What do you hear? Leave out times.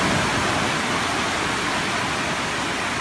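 Ocean surf surging through a rock channel and washing over flat shoreline rocks: a steady rush of breaking water and foam.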